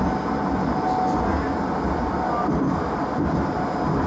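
Škoda 30T ForCity Plus tram running along the track, heard from inside: a steady rolling rumble of wheels on rails, with a faint steady whine from the drive.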